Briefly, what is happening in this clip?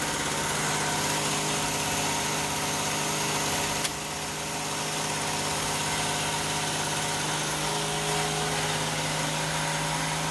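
Small portable generator engine running steadily, a loud, even hum.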